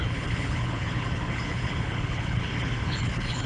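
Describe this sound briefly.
Steady machine-like hum over constant outdoor background noise.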